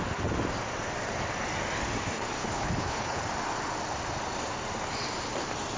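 Steady outdoor background noise, an even hiss, with a couple of soft bumps from the phone being carried.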